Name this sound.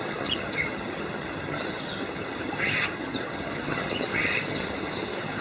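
songbirds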